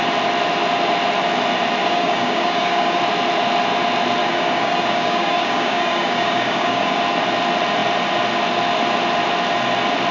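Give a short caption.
Steady machine-like hum and hiss with a constant whine running through it, unchanging throughout.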